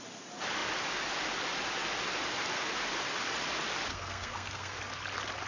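Small creek water rushing: a loud, even rushing noise that starts abruptly about half a second in and changes tone a little past three and a half seconds in, with fine ticking through the later part.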